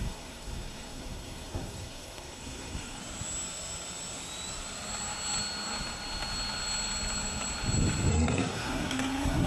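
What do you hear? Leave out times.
The motor and propeller of a QRP Smile-400 radio-controlled seaplane whine high.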